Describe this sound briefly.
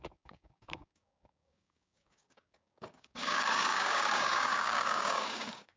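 Corded jigsaw cutting through the wall of a plastic bucket.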